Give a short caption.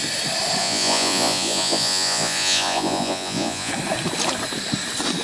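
A steady hiss of air escaping from scuba gear as a pair of safety divers in the ice hole begins its descent.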